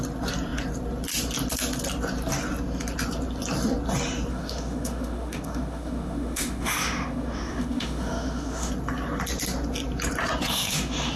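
Crab-leg shells being bitten and cracked open close to the microphone, with chewing in between. The cracks come as scattered short clicks and crackles, with a cluster near the end.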